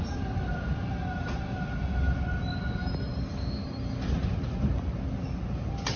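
Toronto subway T-1 train slowing into a station: a steady low rumble of wheels and running gear, with the faint whine of its GTO-VVVF AC traction motors falling in pitch as it brakes. A sharp clunk comes near the end.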